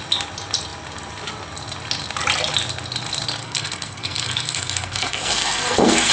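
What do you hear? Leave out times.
Hot oil in a wok popping with sharp separate clicks.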